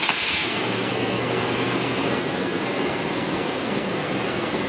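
Chevrolet Silverado engine starting and running, with coolant just topped up so trapped air can bleed out after an intake manifold job. A burst of noise comes as it catches, then a steady hum for a couple of seconds, then a steady rush of engine and fan noise.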